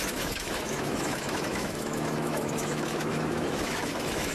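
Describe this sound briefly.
Vauxhall Nova 1.3SR Group N rally car's four-cylinder petrol engine running hard under load, heard from inside the cabin, its pitch holding at high revs between gear changes.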